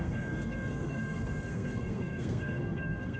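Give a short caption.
A long rake of grain hopper wagons rolling past close by: a steady noise of steel wheels on the rails, with a few sharp knocks along the way. A steady high-pitched ringing tone sounds over it throughout.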